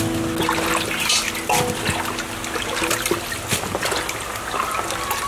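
Water trickling and dripping from handfuls of freshly washed cut vegetables as they are lifted out of a basin of water and dropped into a plastic basket, with scattered wet splashes and plops.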